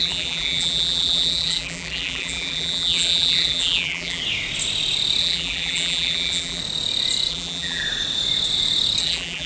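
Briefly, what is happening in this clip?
Tropical dry-forest canopy ambience.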